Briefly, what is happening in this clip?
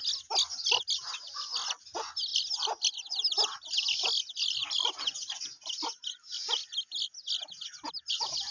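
A flock of young chicks peeping continuously, a dense chorus of short high chirps, with short lower clucks mixed in throughout.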